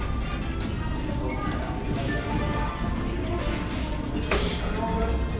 spielsalon am abend, spielautomaten und billardtische
soundmap:
social ambiences, topographic field recordings